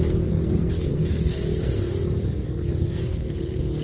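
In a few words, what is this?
vehicle engine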